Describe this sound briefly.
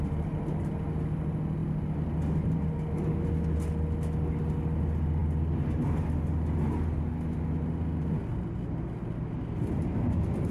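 Class 172 DMU's underfloor diesel engine and ZF Ecomat transmission under power, heard from inside the passenger saloon: a steady deep drone with a thin whine that rises slowly in pitch.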